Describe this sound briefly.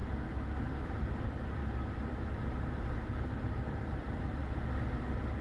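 Steady driving noise heard from inside a car's cabin at highway speed: a constant low engine and road hum with tyre noise from the wet, slushy road surface.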